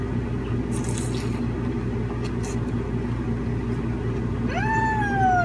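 A steady low hum in the room. Near the end, a single short meow rises and then slowly falls.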